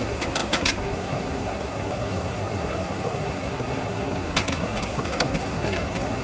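Steady rumble of simulated engine and airflow noise in a Boeing 737 full flight simulator on approach with gear down and flaps 15. A few sharp clicks of cockpit switches and knobs come just under half a second in and again about four and a half seconds in.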